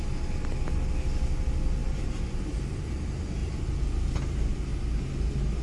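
Passenger bus's engine and drivetrain rumbling, heard inside the cabin while the bus moves slowly in traffic: a steady low drone with a single small click about four seconds in.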